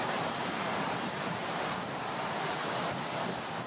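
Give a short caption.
Heavy surf breaking and washing in a strong wind: a continuous rushing noise.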